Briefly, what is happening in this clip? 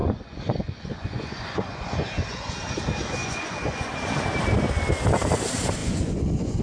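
Hawker Beechcraft 750 business jet's twin turbofans passing low overhead on landing approach: a high whine that falls slightly in pitch as it goes over.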